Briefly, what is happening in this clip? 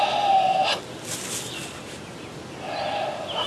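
Two long drawn-out animal calls.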